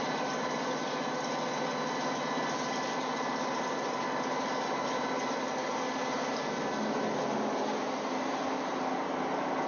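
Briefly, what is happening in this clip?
Toshiba BTD-110H.R16 horizontal boring mill running with its spindle turning a disc-shaped cutter: a steady machine hum with several steady high tones.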